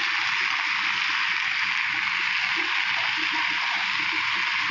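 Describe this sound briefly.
Sweet potato leaves sizzling in hot oil in a wok, a steady frying hiss, while a spatula tosses them.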